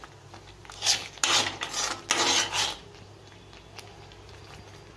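Spoon scraping against a kadai while stirring thick gooseberry thokku paste, mixing in salt just added: about three rasping strokes between one and three seconds in, then only a faint steady hum.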